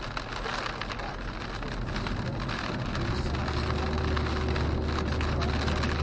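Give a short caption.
A car driving in rain, heard from inside the cabin: steady road and tyre noise with rain on the windscreen.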